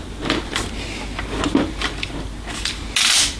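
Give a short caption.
Irregular metallic clicks and clinks from working a road bike's rim-brake caliper with a Park Tool BT-2 fourth hand cable puller: the tool released and taken off, and the brake squeezed by hand.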